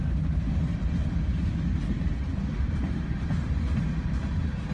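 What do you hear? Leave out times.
Freight train cars rolling past close by: a steady, loud rumble of steel wheels on rail with faint clicks.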